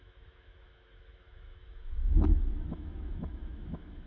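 Sound-design layers made from a struck five-gallon water jug, pitched down with added sub bass. A reversed swell rises into a deep, heavy boom about halfway through, followed by a rhythmic pattern of sharp taps about half a second apart.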